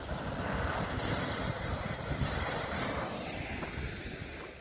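Wind buffeting the microphone in gusts, with the hiss of surf washing over the rocky shore for the first three seconds or so.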